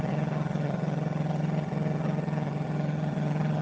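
Small engine running steadily at one constant speed, driving a pump that sucks water out of the pond.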